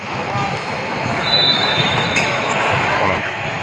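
Table tennis rally: the ball clicks sharply off the bats and the table as it is served and hit back and forth.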